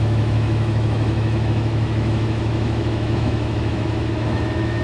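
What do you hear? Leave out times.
JR Shikoku 1000 series diesel railcar standing at the platform with its engine idling, a steady low hum.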